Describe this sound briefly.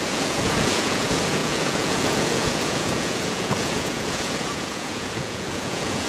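Wind blowing across the microphone with sea surf behind it: a steady rushing noise.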